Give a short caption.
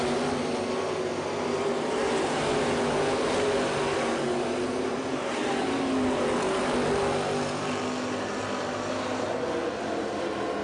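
A pack of dirt-track race cars running hard around the oval, several engines droning at once and wavering in pitch as they go through the turns.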